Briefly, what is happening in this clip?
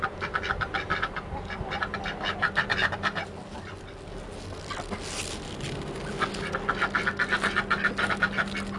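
Aigamo duck quacking in two long runs of rapid quacks.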